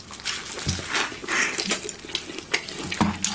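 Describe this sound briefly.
Close-miked eating: wet chewing and lip smacking on tomahawk steak and asparagus, a steady run of small sticky mouth clicks with a few soft low thuds.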